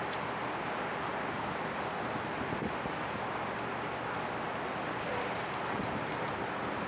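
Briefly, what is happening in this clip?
Steady waterfront background noise.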